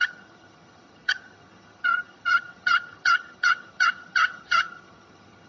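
Pot-style friction turkey call worked with a wooden striker: two sharp single clucks, then a run of eight yelps at about three a second.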